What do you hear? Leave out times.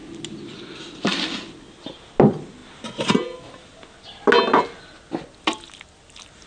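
Kitchenware clattering: a string of separate knocks and clinks of utensils against pots and dishes, a few of them leaving a short ringing tone.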